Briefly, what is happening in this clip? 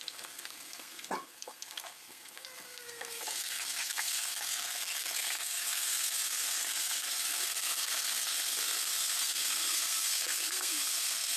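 Chopped garlic frying in hot oil in a pan.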